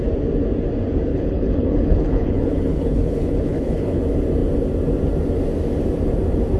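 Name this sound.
train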